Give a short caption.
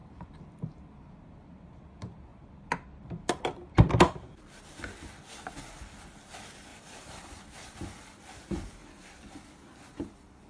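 A rice paddle scraping and knocking against a cooking pot while cooked rice is scooped out.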